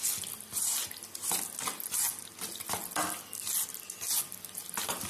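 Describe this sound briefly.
Cake batter being stirred by hand in a steel mixing bowl: wet, sloshing mixing with irregular clinks and scrapes against the bowl's side.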